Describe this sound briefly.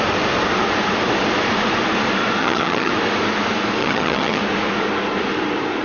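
Freight train wagons rolling past on the track with a loud, steady rush.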